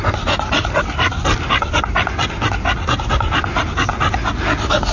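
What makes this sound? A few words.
dog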